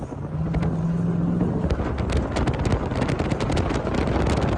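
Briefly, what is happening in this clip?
Vehicle engine running, with wind on the microphone.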